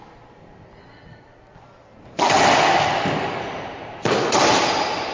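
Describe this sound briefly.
Racquetball rally in an enclosed court: loud cracks of the ball struck by the racquets and slamming off the walls, each ringing with a long echo.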